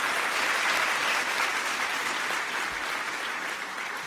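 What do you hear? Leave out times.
Audience applauding.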